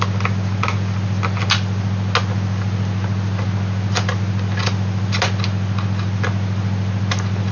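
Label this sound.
screwdriver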